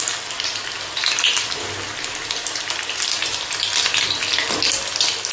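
Breadcrumb-coated corn cheese balls deep-frying in hot oil: a steady sizzle with scattered crackling pops.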